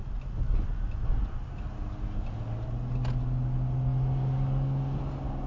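Car driving in traffic, heard from inside the cabin: low road rumble, with a steady low engine hum that sets in about two and a half seconds in. One sharp click midway.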